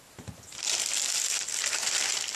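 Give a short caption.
Clear plastic bag crinkling as hands handle it and pull it off an external hard drive.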